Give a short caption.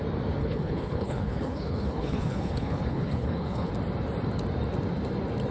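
Steady low outdoor background rumble.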